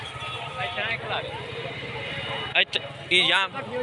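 Men's voices calling out over a steady low rumble, like engines running nearby. The rumble cuts off about three-quarters of the way through, followed by a loud, high call.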